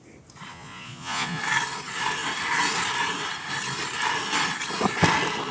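Hand ice auger boring into lake ice: its blades scrape steadily through the ice as it is cranked, starting about a second in.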